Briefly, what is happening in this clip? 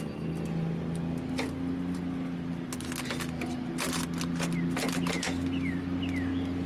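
Clear double-sided tape being handled, pulled and pressed onto a plastic LED emblem.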